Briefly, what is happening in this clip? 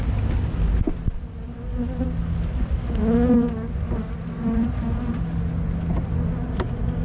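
Honey bees buzzing around an open hive.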